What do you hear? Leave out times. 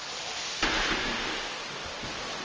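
Steady rush of pool water churned by kayaks and paddles.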